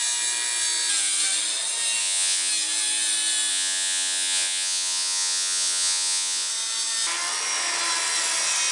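Makita angle grinder grinding along the edge of a sheet-metal door panel, trimming it down. A steady high whine over a hiss of grinding, the whine wavering slightly.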